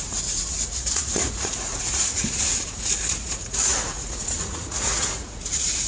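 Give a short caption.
Hands crushing and crumbling chunks of clumped baking soda: a continuous run of soft, dry, crisp crunches and crackles.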